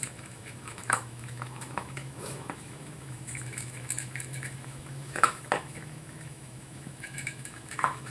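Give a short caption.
Toy poodle eating from a plastic bowl: faint, irregular crunches and clicks of food and teeth against the bowl, a dozen or so spread out with gaps between.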